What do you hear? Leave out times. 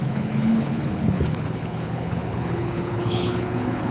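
Footsteps and phone-handling noise from someone walking, over a steady low hum.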